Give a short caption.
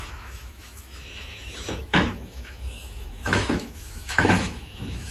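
About five scattered soft knocks and bumps.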